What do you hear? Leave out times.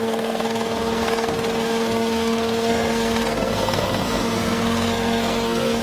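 Small single-seat helicopter hovering just off the ground: a loud, steady engine and rotor drone that holds one pitch throughout.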